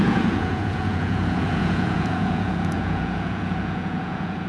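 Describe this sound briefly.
DB Class 294 diesel-hydraulic switcher locomotive passing.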